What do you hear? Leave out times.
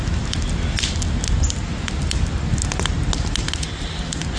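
Fire pit fire crackling: irregular sharp pops and snaps over a low rumble.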